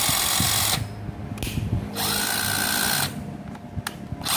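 Ryobi BID-1226 12 V cordless impact driver run free in short trigger pulls. Its motor whines up in pitch each time it spins up: one run stops about a second in, another runs in the middle, and a third starts near the end.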